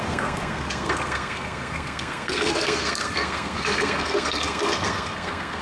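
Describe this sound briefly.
Automatic transmission fluid pouring off the edge of a 2000 Toyota Vitz's freshly lowered gearbox oil pan and splashing into a metal drain basin: the last fluid in the pan draining out as the pan comes off.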